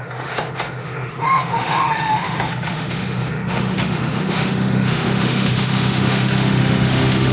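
Cardboard box and plastic wrapping rustling and crinkling as a boxed ring light is slid out and handled, growing louder toward the end over a low steady hum. A short bird call sounds in the background about one and a half seconds in.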